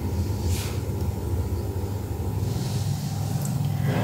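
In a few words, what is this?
spoon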